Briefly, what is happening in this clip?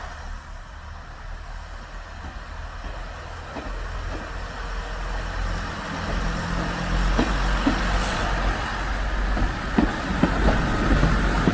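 First-generation diesel multiple unit passing close by.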